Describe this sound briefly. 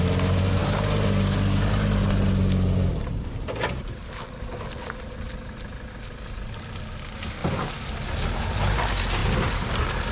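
Four-wheel-drive engines running at low revs as the vehicles crawl over a muddy bush track.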